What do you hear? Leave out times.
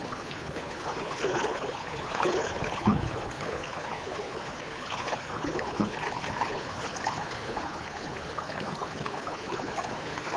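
Water washing and gurgling among shoreline rocks, a steady trickling and splashing with no bird calls.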